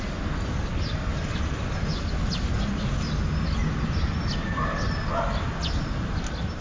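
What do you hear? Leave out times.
Outdoor garden ambience: a steady low rumble with small birds chirping throughout.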